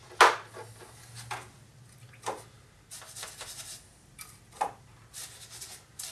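Metal clicks and knocks of a cylinder hone being handled in the bore of a Ford four-cylinder flathead engine block, with a few short rubbing noises. The sharpest knock comes about half a second in.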